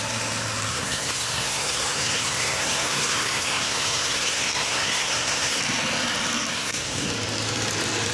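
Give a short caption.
Kato N gauge Type 8620 steam locomotive model and its Series 50 carriages running on the track: a steady whir and light rattle of the small motor and wheels on the rails.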